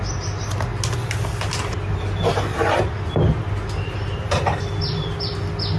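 Kitchen handling sounds on a wooden board: a few light knocks and a brief rustle, the loudest a single sharp knock about three and a half seconds in, over a low steady hum. Short high chirps of birds come and go in the background.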